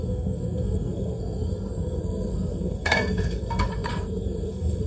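A metal ladle clinks against an aluminium cooking pot about four times in quick succession, about three seconds in, over a steady low rumble.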